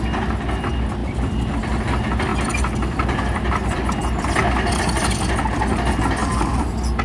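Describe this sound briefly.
Komatsu D31PX crawler bulldozer's diesel engine running steadily.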